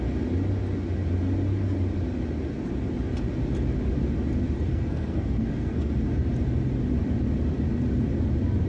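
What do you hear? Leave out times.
Car cabin noise heard from inside the car: a low, steady hum while stopped at a traffic light.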